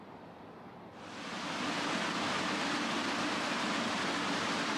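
Steady rushing hiss with a low hum underneath from the plant of a nuclear power station, swelling up about a second in and then holding steady.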